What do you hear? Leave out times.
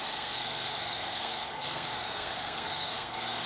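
Compressed-air paint spray gun spraying in long steady hisses.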